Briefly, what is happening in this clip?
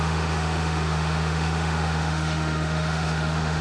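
Heavy farm machinery's engine running steadily: a continuous low drone that holds the same pitch and level throughout.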